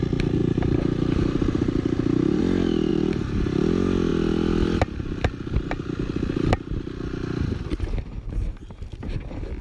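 Off-road motorcycle engine running, revving up and back down twice in the middle, then dropping suddenly to a low idle about halfway and fading out a few seconds later, leaving scattered clicks and knocks.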